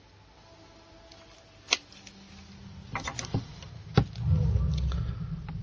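Sharp plastic clicks as a plastic pry tool unsnaps the clips of a Sony Ericsson WT19i's rear housing frame: one, then a quick cluster, then a last loud snap. Then a low rustling rumble of gloved hands handling the loosened frame.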